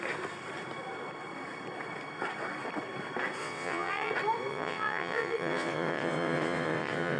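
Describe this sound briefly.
A car engine running steadily in stretches, mixed with street noise and indistinct voices.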